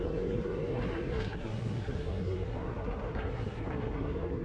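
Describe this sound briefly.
Gilera Runner 180 two-stroke scooter engine under way.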